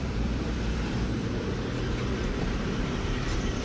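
Steady engine hum with road and wind noise inside the cab of a moving goods truck cruising on the highway.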